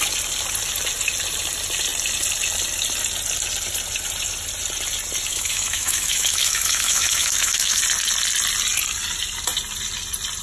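Egg omelet with jalapeño and mushroom sizzling in a frying pan, a steady crackling sizzle that fades near the end.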